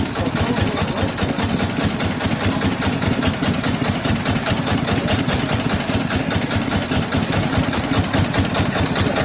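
Small vintage stationary engine running steadily at idle, a rapid, even chugging beat.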